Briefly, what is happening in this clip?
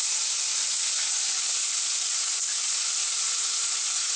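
Handheld shower head spraying water at strong pressure, a steady loud hiss of water hitting the shower wall.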